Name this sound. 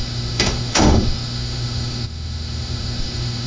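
room hum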